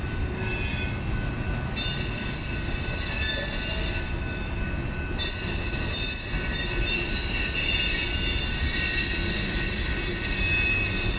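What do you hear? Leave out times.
Freight train of tank cars and covered hoppers rolling past.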